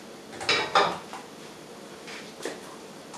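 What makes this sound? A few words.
cooking pot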